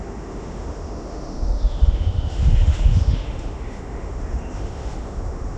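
Spring forest ambience: small birds calling, one with a thin falling whistle about one and a half seconds in, then a few short chirps, over a low rumble that swells for a couple of seconds in the middle.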